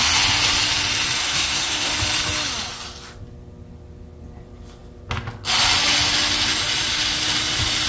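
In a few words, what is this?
electric screwdriver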